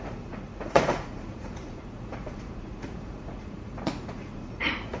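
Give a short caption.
Cardboard collection box being handled and pulled at by hand while someone tries to get it open: scattered knocks and scrapes of cardboard.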